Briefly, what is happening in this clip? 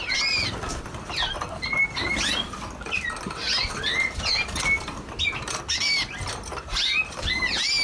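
Several Waterslager canaries chirping: short arched notes, repeated irregularly and overlapping, with occasional sharp clicks.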